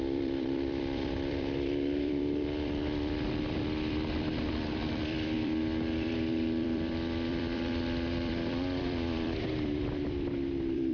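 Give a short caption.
Turbocharged pit bike's single-cylinder Loncin four-stroke engine running under steady throttle while riding, its pitch creeping up slowly.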